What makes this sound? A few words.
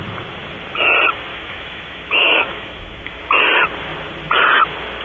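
barn owl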